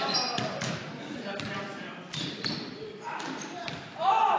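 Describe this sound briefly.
Basketball bouncing on a hardwood gym floor in a pickup game: irregular dribbles and thuds, with players' voices calling out over them.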